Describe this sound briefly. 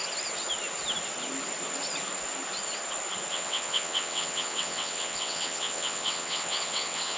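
Evening insect chorus: a steady high-pitched drone from many insects.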